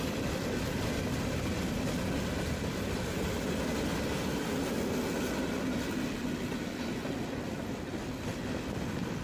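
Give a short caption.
Covered hoppers and tank cars of a CSX manifest freight train rolling steadily past, their wheels running along the rails.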